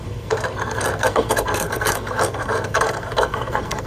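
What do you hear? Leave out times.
Metal swing chain jingling and clinking as it is handled and hooked up, in irregular clusters of sharp metallic clicks.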